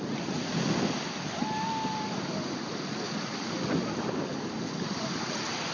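Ocean surf washing steadily in the shallows, with wind rumbling on the microphone.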